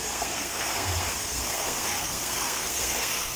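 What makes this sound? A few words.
water spray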